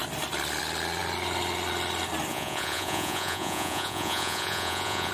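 Belarus tractor's diesel engine running steadily under load, hauling a heavily loaded trolley.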